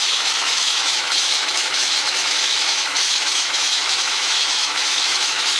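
Milling machine's power table feed running steadily, its electric motor driving the table, with a constant hum and no change in speed.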